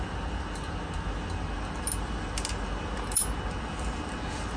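Steady low background rumble with a few light clicks from small parts being handled, the sharpest click about three and a half seconds in.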